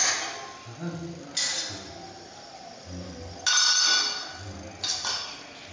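Sharp metallic clashes that each ring briefly, four strong ones a second or two apart, the third the loudest and longest. Low voices murmur underneath.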